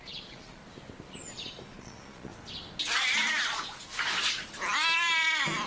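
A domestic cat meowing four times in the second half, the third call the longest.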